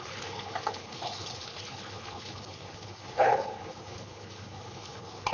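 Batter poured from a ladle into an oiled wok, with a faint frying hiss. The ladle clatters against the pan about three and a half seconds in and knocks sharply on it near the end.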